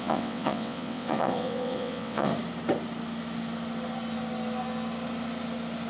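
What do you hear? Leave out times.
Volvo EC160BLC crawler excavator's diesel engine running steadily under hydraulic load.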